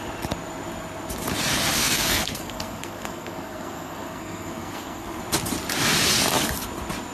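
Two soft rustling or handling noises, each about a second long, one near one and a half seconds in and one near five and a half seconds in, over low room hiss.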